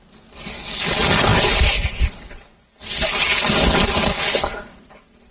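Leaves and branches rustling in two bursts of about two seconds each, with a dry crackle.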